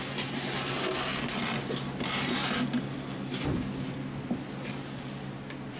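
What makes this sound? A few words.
pencil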